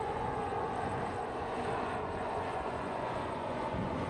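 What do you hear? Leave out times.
Turbine-powered scale EC-145 model helicopter (Jakadowski Pro X turbine) flying: a steady turbine whine with rotor noise.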